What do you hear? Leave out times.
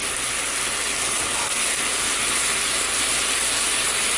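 Boneless chicken breasts sizzling in oil and their juices in a frying pan.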